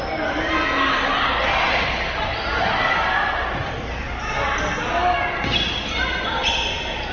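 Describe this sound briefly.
Echoing gymnasium sound of players and spectators chattering and calling out, with repeated thumps of a volleyball being hit and bounced on the hardwood floor.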